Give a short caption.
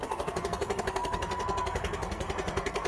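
Old Eicher tractor's diesel engine labouring at full load in a tug-of-war, its exhaust beating fast and evenly.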